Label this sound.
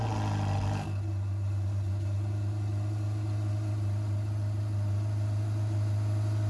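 car engine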